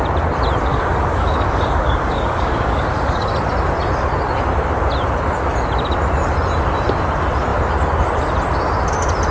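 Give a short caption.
A steady low rumble of distant traffic under many short, high chirps of small songbirds.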